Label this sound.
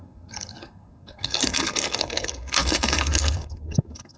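gear handling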